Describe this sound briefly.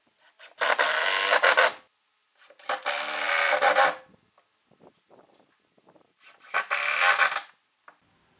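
Cordless drill-driver driving screws into wood.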